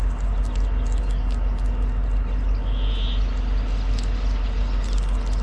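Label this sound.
outdoor ambience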